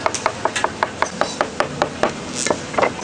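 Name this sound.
chopping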